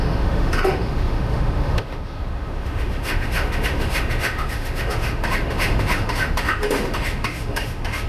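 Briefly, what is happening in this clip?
Metal spatula scraping and clattering rapidly against a wok while noodles are stir-fried.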